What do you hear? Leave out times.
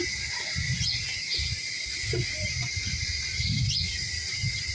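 Birds chirping in the background.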